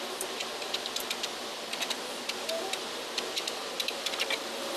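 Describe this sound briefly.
Palette knife working paint on a stretched canvas: scattered light clicks and taps as the blade touches down.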